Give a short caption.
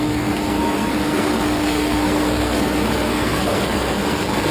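Cargo & Kraft low-head water turbine running: a steady rush of churning water around the spinning turbine shaft.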